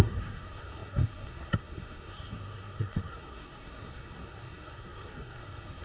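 Steady low electrical hum from the recording setup, with a few soft, low knocks and clicks scattered through it.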